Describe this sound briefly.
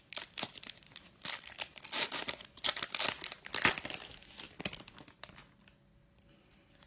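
Foil wrapper of a Pokémon TCG booster pack being torn open and crinkled in the hands.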